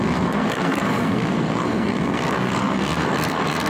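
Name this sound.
ATV engine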